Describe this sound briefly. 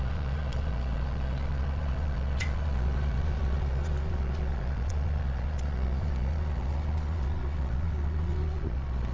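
Skid steer engine starting.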